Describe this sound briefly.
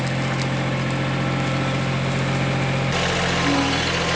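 GEHL 1620 mini skid steer loader's Isuzu diesel engine running steadily at a constant speed.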